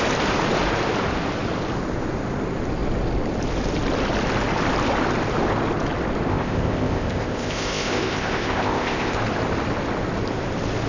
Cox's Bazar, Bangladesh - Ocean waves, Cox's bazar beach
Cox's bazar is known for it's very long sea beach. This recording was made on a summer afternoon on the beach. There was no one around, it was totally empty. So you get to hear the Bay of Bengal without any interruption.
কক্সবাজার জেলা, চট্টগ্রাম বিভাগ, বাংলাদেশ